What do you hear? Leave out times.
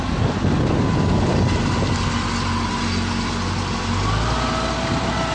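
Engine of a small tracked rice-sack carrier running steadily as it crawls through a muddy field.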